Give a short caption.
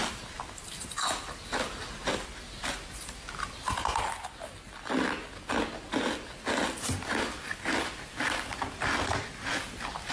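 Ice being bitten and chewed, with sharp cracks and crunches at an irregular pace.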